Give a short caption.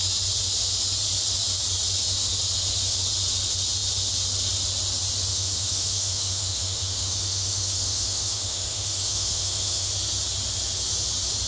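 Steady, high-pitched insect chorus, an unbroken drone, with a low steady hum beneath it.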